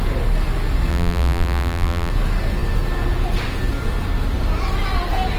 中正示範市場, Hsinchu City - New market
in the new market, vendors peddling, Combined with shopping malls and markets
Hsinchu City, Taiwan, 26 August 2017